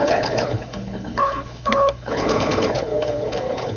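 Electric sewing machine stitching a seam through quilt fabric, running quietly with its speed varying. Two short beeps come about one and a half seconds in.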